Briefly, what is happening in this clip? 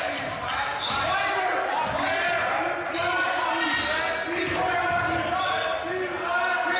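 A basketball dribbling and bouncing on a hardwood gym floor during a game, the strikes ringing in a large hall. Players and spectators call out throughout.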